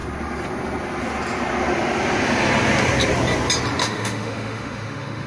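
A passing vehicle whose noise swells to a peak about three seconds in and then fades, over a steady low hum, with a few light clicks near the peak.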